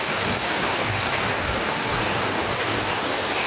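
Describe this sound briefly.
Rushing water of a small waterfall, a loud steady wash of noise.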